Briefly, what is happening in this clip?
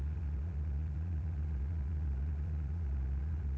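Steady low electrical hum with even overtones and faint hiss, unchanging throughout: the background noise of an old recording.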